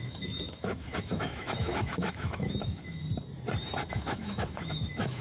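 A blade shaving thin curls off a stick of wood to make kindling for a fire: a quick, irregular series of short scraping strokes.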